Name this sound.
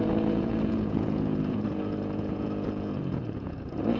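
motorcycle engine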